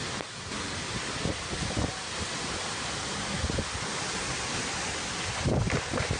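Heavy wind-driven rain hissing steadily in a storm, with gusts of wind buffeting the microphone in low thumps, heaviest about five and a half seconds in.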